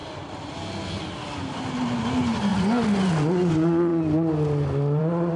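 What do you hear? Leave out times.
Rally car engines at high revs on a gravel stage.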